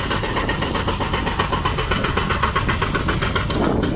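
Excavator working on demolition rubble: a fast, even mechanical rattle of about nine beats a second that cuts off near the end.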